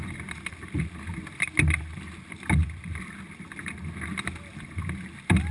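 Canoe paddles digging into and splashing the water beside a four-person racing canoe, with water rushing along the hull and wind on the microphone. Irregular louder splashes and knocks stand out, the strongest about one and a half, two and a half and five and a half seconds in.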